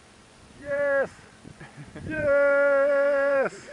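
A man's voice: a short vocal call about a second in, then a long held note of over a second, steady in pitch and bending down at its end, like a drawn-out sung 'aaah'.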